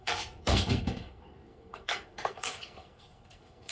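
A series of short knocks and clicks, the loudest a thump just under a second in, with a few lighter clicks after it.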